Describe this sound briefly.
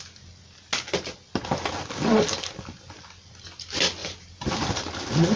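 Plastic bags of toy parts and the cardboard box being handled: rustling and crinkling with a few sharp clicks and knocks.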